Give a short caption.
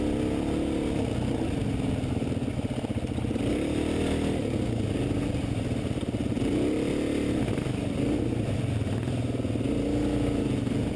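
Enduro dirt bike engine running hard, heard from on the bike, its revs rising and falling with the throttle as it rides rough ground, with some clatter from the bike over the terrain.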